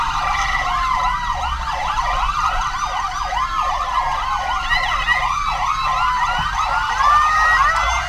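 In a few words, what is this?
siren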